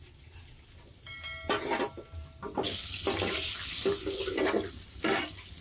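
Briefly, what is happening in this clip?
Kitchen work sounds: several sharp knocks of a glass pounding garlic on a metal plate, a brief ringing clink of metal dishware.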